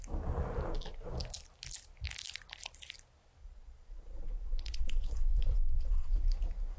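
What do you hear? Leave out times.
A white Pomeranian chewing and biting soft chicken-and-cheese dog food up close, with many sharp wet smacks and crunchy clicks.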